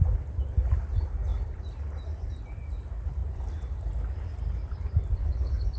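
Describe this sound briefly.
Wind buffeting the microphone with a low, uneven rumble.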